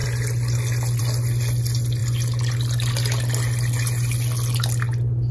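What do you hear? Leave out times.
Filtered water poured from a clear pitcher into a stainless steel stockpot, splashing onto raw chicken feet.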